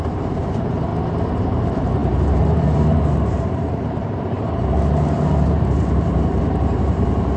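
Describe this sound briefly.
Caterpillar C9 ACERT diesel engine of a 2003 Neoplan AN459 articulated bus, heard from on board while running under way.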